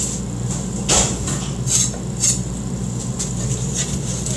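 A few faint clinks and scrapes of a chef's knife against a frying pan and wooden cutting board as chopped onion is knocked off the blade, over a low steady hum.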